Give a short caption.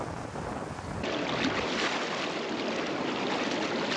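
Fast river rapids rushing and splashing close to the microphone, a loud, steady noise of moving water.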